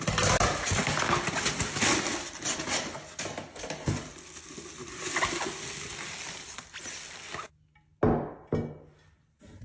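Plastic mailer bag and bubble wrap crinkling and rustling with scattered clicks and taps as a package is unwrapped. After a brief pause about eight seconds in comes one sharp knock.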